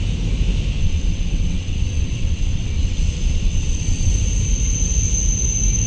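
Freight cars of a passing CN mixed freight train rolling over the rails: a steady, loud rumble, with a thin high-pitched whine that sets in a little past halfway.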